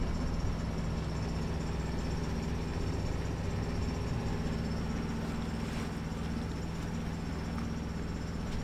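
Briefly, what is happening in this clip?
Sailboat's inboard auxiliary engine running steadily under way, a low even hum over a steady rushing noise.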